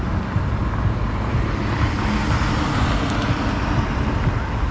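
Steady street traffic noise with low, fluttering wind rumble on the microphone of a moving rider. A passing vehicle's engine hum stands out faintly for a couple of seconds in the middle.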